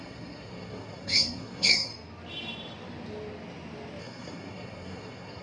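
Lutino peach-faced lovebird giving two sharp, shrill shrieks about half a second apart, followed by a brief faint chatter.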